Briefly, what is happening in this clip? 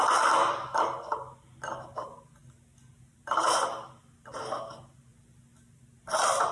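Thick, sticky fluffy slime being squeezed and stretched by hand in a bowl.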